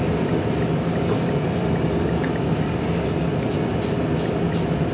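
Makeup brush sweeping blush powder across the cheek: faint soft swishes repeating every half second or so, over a steady low hum.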